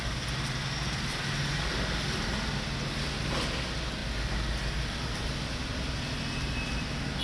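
Steady low rumble of a vehicle engine running, with outdoor background noise.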